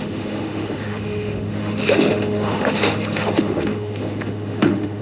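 Water lapping and splashing against a plastic fishing kayak's hull, with wind on the microphone, a steady low hum underneath, and small clicks and a sharp knock near the end.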